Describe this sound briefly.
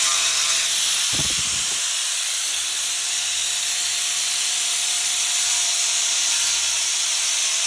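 Power tool cutting the plastic of a scooter headlight housing to make room for a different headlight.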